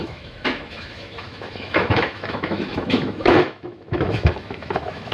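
Scattered clicks and knocks from hands working at the gearbox selector linkage, with one louder knock about three and a half seconds in.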